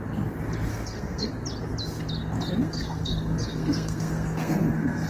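A songbird singing a rapid run of about a dozen short, high, downslurred notes, about five a second, lasting a little over two seconds.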